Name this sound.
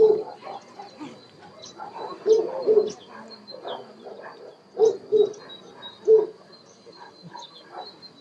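dog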